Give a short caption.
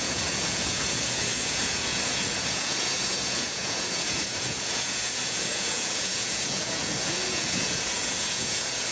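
Freight train of covered hopper cars rolling steadily past at close range: continuous wheel-on-rail noise with faint high-pitched wheel squeal.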